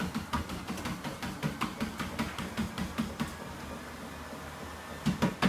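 Feet thudding on a running Reebok treadmill's belt, about three footfalls a second over a steady low hum. Near the end the footfalls come louder and quicker as the runner stumbles.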